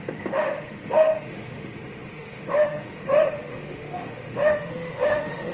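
A dog barking: short barks in pairs about half a second apart, roughly one pair every two seconds.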